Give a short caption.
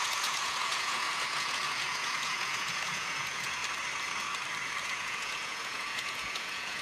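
HO-scale model goods train hauled by a model SAR 930 class diesel rolling past on the layout's track, its wheels clicking over rail joints.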